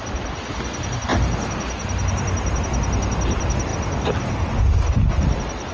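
A cricket chirping in a steady, rapid series of high pulses, with a low rumble on the microphone about five seconds in and a few faint clicks.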